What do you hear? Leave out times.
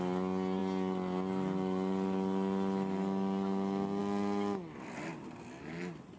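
Radio-controlled model aircraft engine running loud and steady, its pitch creeping slowly upward.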